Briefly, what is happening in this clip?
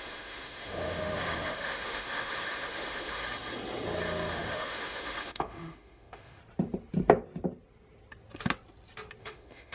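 Airbrush spraying paint through a stencil.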